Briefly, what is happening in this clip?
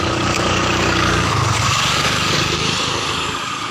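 Motorbike engine passing close by.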